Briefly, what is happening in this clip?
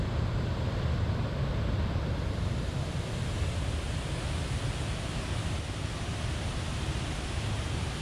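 Waterfall and rocky river rushing steadily.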